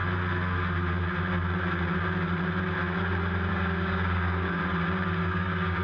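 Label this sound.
drone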